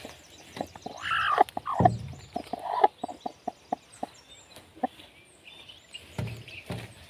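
Hen clucking in short calls while sitting on a straw nest as a hand reaches under her, with dry straw crackling and rustling.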